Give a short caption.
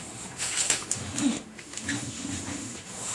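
English bulldog breathing noisily and snuffling over a bowl of raw food, in irregular bursts.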